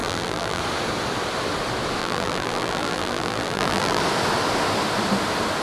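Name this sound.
ocean surf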